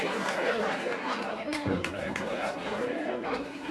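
Chatter of several people talking in a small club room between tunes, with a few faint, low, held tones underneath.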